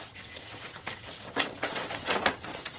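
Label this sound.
plastic sheeting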